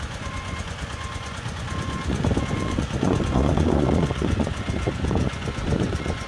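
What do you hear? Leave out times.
John Deere 310G backhoe loader on the move: its diesel engine running under the steady, evenly repeating beep of the backup alarm, with irregular knocks and rattles from the machine.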